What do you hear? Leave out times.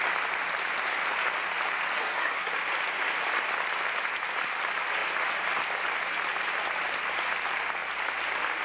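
Audience applauding, a steady, sustained clapping with no letup.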